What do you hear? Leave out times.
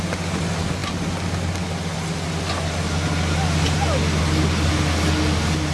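Engine of the vehicle pulling a hayride wagon, running steadily at low revs with a low, even drone.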